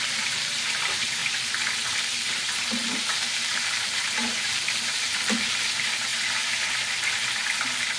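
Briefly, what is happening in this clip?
Chicken drumsticks frying in hot oil in a pan, a steady crackling sizzle.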